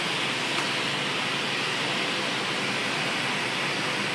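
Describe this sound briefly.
Glassblowing bench torch burning steadily: a continuous rushing hiss of the oxygen-fed flame, with a faint steady hum underneath.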